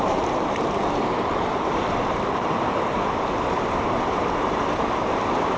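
Steady rush of a fast river running over rocks and riffles close to the bank.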